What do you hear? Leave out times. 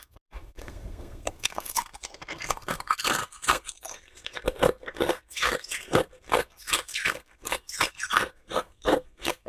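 Ice cubes being bitten and chewed close to a microphone.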